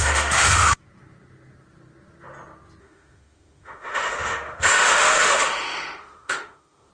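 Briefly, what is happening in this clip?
Forceful, strained breaths of a man bench pressing a heavy barbell, in several noisy bursts.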